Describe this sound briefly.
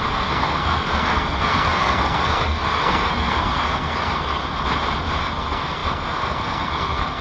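Wind rushing over the microphone of a 2007 Yamaha Royal Star Tour Deluxe motorcycle riding at road speed, with the steady low drone of its V4 engine beneath.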